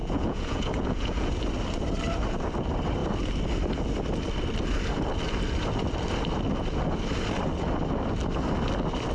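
Wind buffeting a handlebar camera's microphone over the steady noise of gravel-bike tyres rolling on a dirt and gravel road. A single sharp click near the end.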